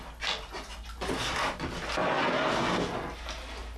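Wooden chisel-holder panel being handled on the workbench: a few light knocks, then about a second of wood scraping on the bench about two seconds in as the panel is stood upright.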